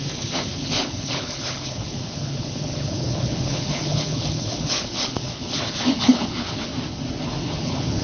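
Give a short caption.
High-pressure water jet from a hose nozzle hissing steadily as it sprays against a car's body and underside, with a steady low hum beneath it.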